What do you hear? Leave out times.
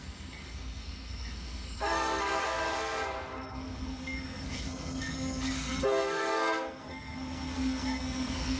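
Approaching freight train's diesel locomotive sounding its multi-chime air horn in two long blasts, a short one and a long one, the long-long-short-long grade crossing signal. Underneath.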